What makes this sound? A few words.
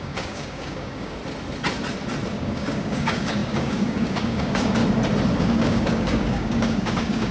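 passing train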